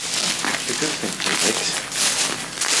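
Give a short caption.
Footsteps tramping through dry bracken and heather: irregular crunching and rustling steps, with plant stalks snapping and brushing against legs.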